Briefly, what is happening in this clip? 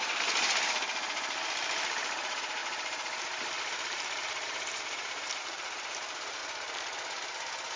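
Single-cylinder Lifan 15 hp engine of a homemade karakat all-terrain vehicle running with a fast, steady knocking beat, warming up after a cold-weather start.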